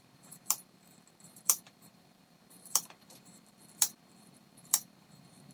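Hand-held rotary leather hole punch worked on a small leather piece, giving six faint, sharp clicks about a second apart.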